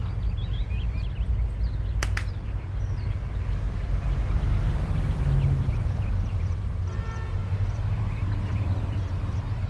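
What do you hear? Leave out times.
Outdoor ambience: a steady low rumble.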